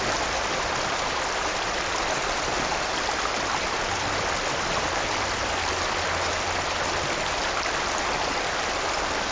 Scarning Meadow, Scarning, Dereham, Norfolk - Bubbling stream
Scarning Meadows is a County Wildlife Site with public access within a broad, shallow valley of a small tributary of the River Wensum. It had been raining for several days and the stream was flowing strongly. Recorded with a Zoom H1n with 2 Clippy EM272 mics arranged in spaced AB.
England, United Kingdom, 26 May 2021